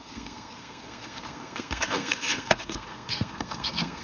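Irregular light scuffs and clicks, from about two seconds in: footsteps and handling noise as a hand-held camera is carried across a concrete floor.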